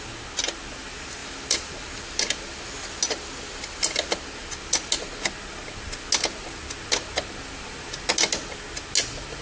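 Metal ring spanner clicking on a top-mount nut of a newly fitted Mercedes ML 350 front air strut as the nut is done up: sharp, irregular metallic clicks about once a second, some in quick pairs.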